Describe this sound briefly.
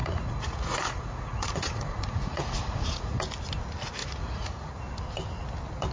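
A string of sharp knocks at irregular intervals, about ten in all, over a steady low background rumble.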